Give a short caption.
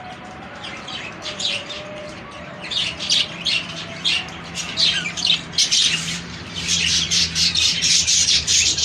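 A flock of caged budgerigars chattering and chirping continuously, many birds at once, in louder and quieter waves.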